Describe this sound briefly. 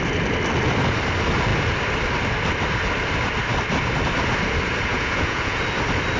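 Freefall wind rushing and buffeting over a helmet-mounted camera's microphone, loud and steady.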